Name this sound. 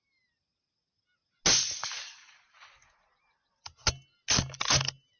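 rifle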